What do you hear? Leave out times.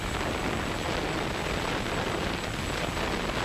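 Walkera QR X350 Pro quadcopter's four brushless motors and propellers running in flight, heard from the camera carried on the drone itself: a loud, steady buzzing drone.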